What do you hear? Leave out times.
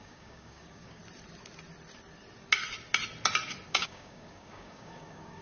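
Dishes clinking and tapping.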